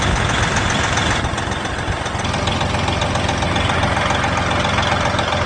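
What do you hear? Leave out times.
The turbocharged Detroit Diesel engine of a 1999 Sterling A9522 truck idling steadily with diesel clatter, heard close up in the open engine bay.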